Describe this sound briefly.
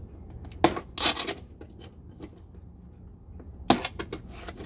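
Thin plastic soda bottle crackling and clicking as a knife blade pushes through its side to cut slits. The sharp cracks come at irregular intervals.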